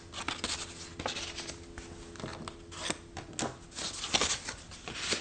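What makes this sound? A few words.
paintbrush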